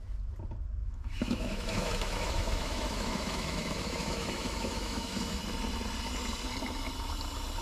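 Water running from a tap into a plastic bottle, starting about one and a half seconds in and then flowing steadily.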